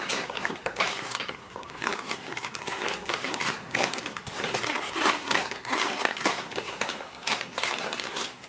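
Blue woven-polypropylene IKEA bag crinkling and rustling as it is crumpled and handled, a dense run of irregular crackles.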